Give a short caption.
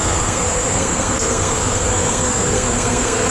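Steady hum of many honey bees flying around an open Langstroth hive.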